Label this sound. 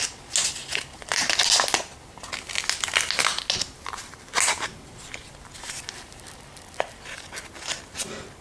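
candy wrapper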